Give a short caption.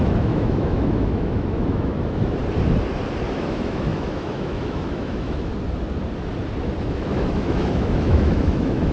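Ocean surf breaking and washing over the jetty rocks close by, a steady rush that swells and eases, with wind buffeting the microphone.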